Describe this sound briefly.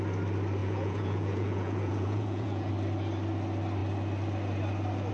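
Three-phase electric coconut coir shredder running steadily: a constant deep electric-motor hum under an even rushing noise from the spinning shredder drum as it turns coconut husks into fibre.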